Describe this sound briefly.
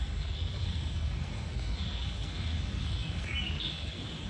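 Outdoor ambience: a steady low rumble with birds chirping over it.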